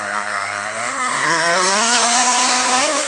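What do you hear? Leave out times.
Radio-controlled off-road buggy's motor revving up and down continuously as it drives.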